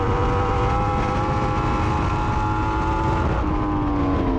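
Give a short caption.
Yamaha R1 inline-four engine at high revs heard from on board at speed, its note climbing and stepping as it pulls through the gears.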